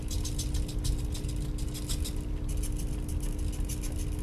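Hobby RC servos driven by a Teensy 3.1 from RC receiver signals, chattering in quick, irregular ticks over a steady low hum as they follow the transmitter sticks in a choppy, jerky way.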